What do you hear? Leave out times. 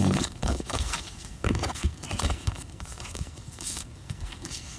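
Paper documents and clear plastic sheet protectors rustling and crinkling as they are handled and slid into binder sleeves.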